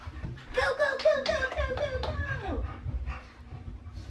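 A dog whining excitedly in a string of short rising-and-falling cries lasting about two seconds, as it is called to go out to potty.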